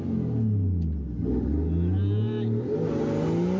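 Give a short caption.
Nissan R34 Skyline drift car's engine heard from inside the cabin.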